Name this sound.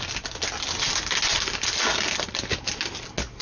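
card wrapper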